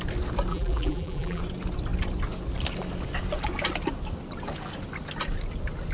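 Water slapping and lapping against the hull of a drifting fishing boat over a low steady hum, with a few small clicks from a spinning reel being handled.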